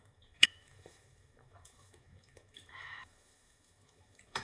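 Knife and fork clinking sharply on a ceramic plate twice, once about half a second in and again near the end, with soft chewing and biting of pancakes between.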